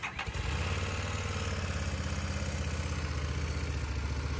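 Harley-Davidson Street Rod 750's liquid-cooled 749 cc Revolution X V-twin engine starting: a brief crank, catching about half a second in, then idling steadily with a regular pulsing beat.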